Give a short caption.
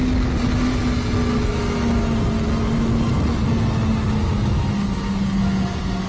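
BMW S1000RR inline-four engine under way, heard from onboard over heavy wind noise.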